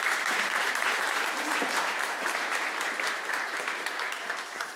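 Audience applauding: many hands clapping in a dense patter that slowly dies away and stops near the end.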